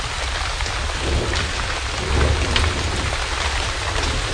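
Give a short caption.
Heavy tropical rain falling steadily on rainforest foliage, an even hiss of drops with a low rumble underneath.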